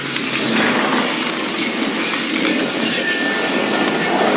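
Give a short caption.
Garden hose spray nozzle jetting water onto a bare steel truck frame, a steady spattering hiss as the degreaser is rinsed off.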